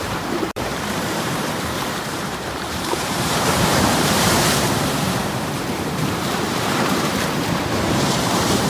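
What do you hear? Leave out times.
Sea surf breaking and washing over shoreline rocks.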